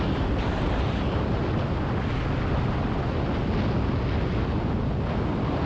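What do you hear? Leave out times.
Wind rushing over a GoPro's microphone as a skier runs straight down a groomed piste at 20–30 mph, mixed with the hiss and scrape of skis on the snow.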